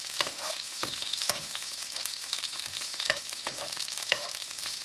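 Sliced garlic sizzling in hot chili oil in a nonstick pan, left to caramelize, with a spatula stirring it and clicking against the pan now and then.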